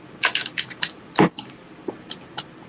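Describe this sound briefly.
Quick plastic clicks and taps from handling rubber-stamping supplies, a hinged ink pad case and a clear acrylic stamp block.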